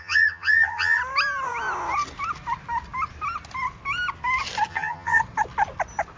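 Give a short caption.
Young puppies whining and crying, a run of short, high, arched squeals that come in bouts with pauses between them.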